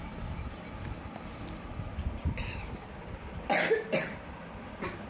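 A person coughing twice, sharply, about three and a half seconds in, over a steady low rumble and faint ticks of the phone box being handled.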